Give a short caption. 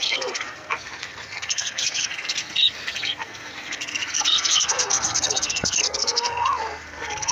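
A flock of budgerigars chattering in a crowded cage: a dense, continuous mix of short, overlapping chirps and squawks.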